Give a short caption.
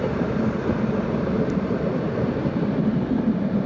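Heritage passenger carriages rolling past at close range: a steady, continuous rumble of wheels running on the rails.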